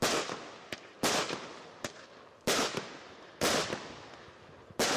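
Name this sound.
fireworks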